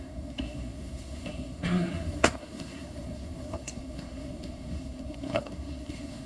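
A few scattered knocks and clicks over a low steady hum; the loudest is a single sharp click about two seconds in.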